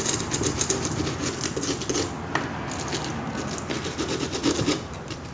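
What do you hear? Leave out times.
A small wire brush scrubbing the dry deadwood (shari) of a shimpaku juniper bonsai, in rapid scratching strokes with a few short pauses, as the deadwood is cleaned and shaped.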